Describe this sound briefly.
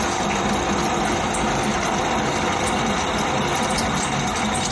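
Three-phase electric motor driving a heavy flywheel, gearbox and alternator through belts: a steady, rhythmic mechanical running sound. The motor is labouring under more load than it can balance.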